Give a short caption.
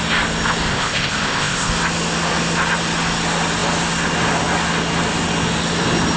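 Small electric pressure washer running: the motor's steady hum under the hiss of the high-pressure water jet spraying.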